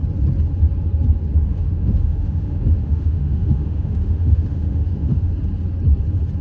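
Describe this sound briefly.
Steady low road rumble heard inside a moving car's cabin on a wet road.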